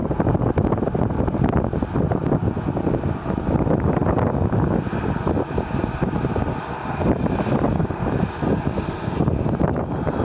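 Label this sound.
jet engine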